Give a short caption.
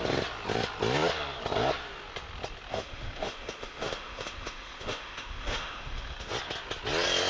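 Husaberg enduro motorcycle engine revving hard in bursts with quick throttle blips as it pulls away through snow, growing fainter as it moves off.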